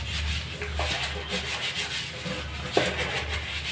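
Plastic storage jar scrubbed by hand: a steady scratchy rubbing, with a light knock about a second in and another about three seconds in.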